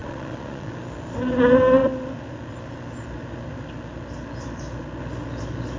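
Bumblebee buzzing in flight: one steady buzz a little over a second long, about one and a half seconds in, rising slightly in pitch at its end.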